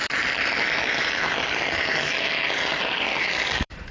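Heavy rain falling: a loud, steady hiss that stops abruptly near the end.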